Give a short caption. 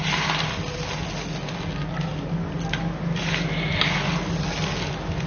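Dry homemade vermicelli being crushed into small pieces by hand in a plate.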